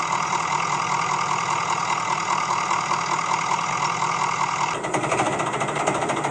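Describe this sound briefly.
Diesel engine running with a steady, rhythmic knocking chug that shifts in tone a few times.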